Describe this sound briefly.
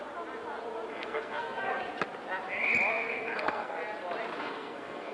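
Game sounds of wheelchair rugby on a wooden gym floor: players' indistinct voices throughout.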